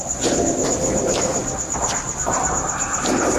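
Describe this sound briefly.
Crickets chirring faintly with a steady high-pitched tone, with a few faint taps, likely footsteps on the court floor.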